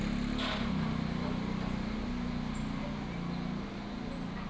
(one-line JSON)
{"title": "虎尾第一零售市場, Huwei Township - Walking in the market", "date": "2017-03-03 09:56:00", "description": "Walking in the market", "latitude": "23.71", "longitude": "120.44", "altitude": "33", "timezone": "Asia/Taipei"}